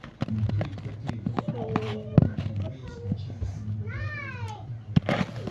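A high, wavering vocal call that rises and then falls, about a second long, past the middle, with a shorter one earlier. Knocks and rubbing from a handheld tablet being moved run underneath.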